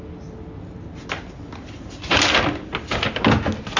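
Brown paper bags rustling and crinkling as they are grabbed and lifted by hand, in three loud bursts from about two seconds in, after one light click about a second in.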